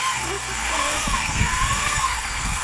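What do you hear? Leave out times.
Electric drill with a mixing paddle stirring a bucket of thick homemade liquid soap.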